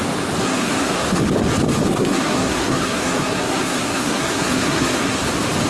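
Steady rushing of fast river rapids, with a brief louder rumble about one and a half seconds in.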